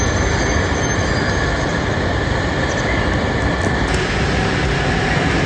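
Electric commuter train running slowly through an elevated station, heard as a steady rumble with a thin steady high tone over it.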